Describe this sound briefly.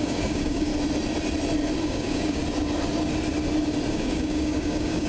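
Empty coal hopper cars rolling steadily past a grade crossing, with continuous steel-wheel and rail noise.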